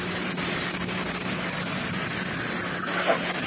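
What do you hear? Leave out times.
Pressure washer spraying water onto a motorcycle: a steady pump hum under the constant hiss of the jet.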